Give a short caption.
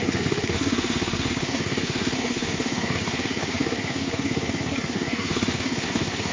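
Large sawmill band saw running with a steady machine hum.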